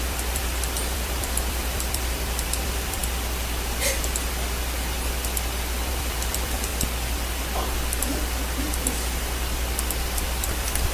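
Computer mouse clicking: scattered light clicks over a steady low hum and hiss, with a louder bump about ten and a half seconds in.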